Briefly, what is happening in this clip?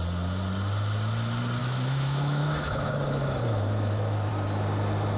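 Turbocharged 2.4-litre four-cylinder car engine under acceleration: the revs climb and drop several times through gear changes, over a high whistle that sweeps up and down.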